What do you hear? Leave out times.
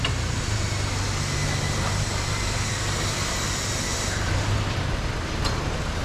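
Street traffic noise: a steady low engine rumble.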